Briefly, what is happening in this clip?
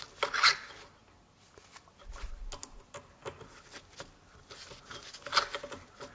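Socket wrench turning a tight nut on a turbocharger housing: irregular small metal clicks and scrapes.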